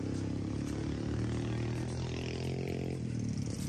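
Boat engine running steadily, then slowing with its pitch dropping a little past two and a half seconds in.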